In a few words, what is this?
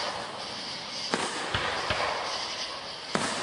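fireworks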